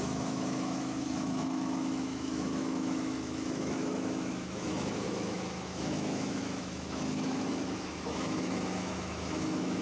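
Plastic crusher (granulator) with a 37 kW motor running while it chops plastic sheet. It makes a loud, steady machine drone with a constant hum and a hiss, swelling and easing about once a second.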